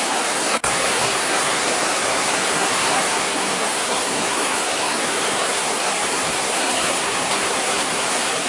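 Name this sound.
stream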